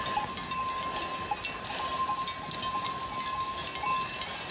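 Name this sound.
goat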